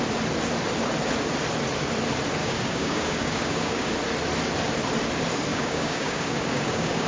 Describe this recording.
Water beeing sent to the small canal. Tech Note : SP-TFB-2 binaural microphones → Olympus LS5, listen with headphones.